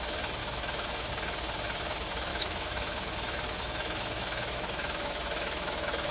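Steady low hum of an idling vehicle engine, with one small sharp click about two and a half seconds in.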